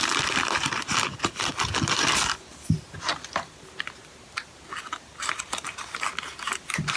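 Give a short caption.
Packaging and plastic containers being handled: rustling and crinkling in irregular bursts, with scattered clicks and knocks.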